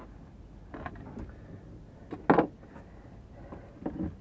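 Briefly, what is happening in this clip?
Intermittent knocks, bumps and scraping rustles as old rubber freshwater hoses are worked loose and pulled out of a sailboat's engine compartment, with a few sharper knocks among them.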